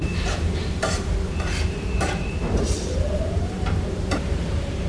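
Food sizzling as it browns in a pan, stirred with a utensil that scrapes against the pan several times.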